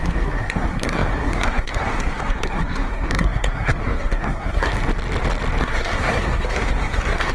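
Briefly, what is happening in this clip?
Road bicycle rolling fast over cobblestones, heard through a bike-mounted camera: wind on the microphone and a dense, steady rattle of many small knocks from the shaking bike and camera.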